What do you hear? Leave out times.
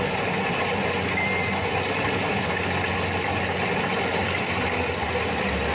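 Rice combine harvester running steadily at close range as it cuts standing rice, its engine hum mixed with the dense mechanical noise of the header and threshing gear.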